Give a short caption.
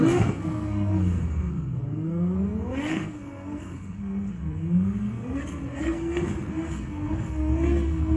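Toyota Chaser's big-turbo 2JZ straight-six revving hard under drift. Its pitch swings up and down over and over as the throttle is blipped and held, with sharp cracks here and there.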